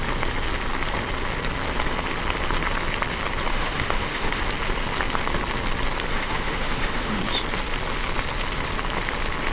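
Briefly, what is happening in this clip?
Thick berry sauce bubbling in a stainless steel pot on a gas grill burner, stirred with a wooden spoon: a steady hiss with small pops and clicks throughout.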